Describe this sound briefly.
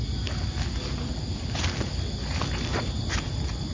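Footsteps crunching through dry bamboo leaf litter, with frequent snaps and crackles of twigs and leaves, over a steady low rush and a constant high insect hum.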